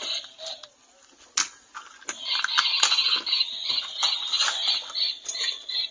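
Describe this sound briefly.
Small plastic toy train parts being handled and fitted together.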